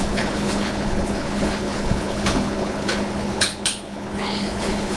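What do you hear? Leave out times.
Dishes and cutlery clattering as they are handled, in scattered knocks and clinks over a steady low hum.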